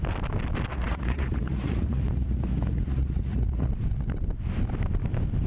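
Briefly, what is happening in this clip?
Strong, gusty wind blowing across the microphone, a loud buffeting rumble that swells and eases with each gust.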